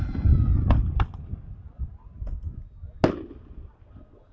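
Aerial fireworks shells bursting. The low echo of a big bang trails through the first second, then come sharp cracks about a second in, a loud bang a little past three seconds, and a quick run of cracks near the end.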